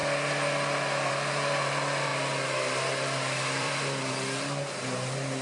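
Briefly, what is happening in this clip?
UAZ off-roader's engine revving up and holding at high revs under load as it pushes through water and mud.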